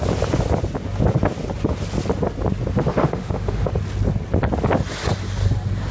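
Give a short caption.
Wind buffeting the microphone aboard a small motorboat under way at sea, with the boat's engine running steadily underneath and water rushing along the hull.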